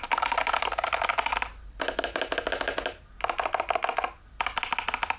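Fast typing on a Machenike KT68 hot-swappable mechanical keyboard with Kailh Box Red linear switches: rapid keystroke clacks in four bursts with short pauses between.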